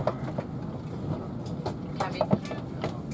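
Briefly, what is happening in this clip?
Airbus A350 cabin at the gate: a steady low hum from the aircraft, with passengers' voices in the background and scattered clicks and knocks.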